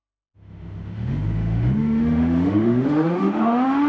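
Audi R8 V10 Plus's 5.2-litre FSI V10 with its sports exhaust, accelerating as the car pulls away. The engine note fades in about half a second in, holds low briefly, then rises steadily in pitch through the gear.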